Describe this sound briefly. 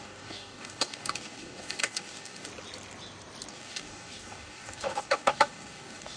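A plastic scoop working a wet mix of yard clippings, sawdust and shredded paper out of a bucket and tipping it into a PVC briquette mould tube: scattered short knocks and scrapes.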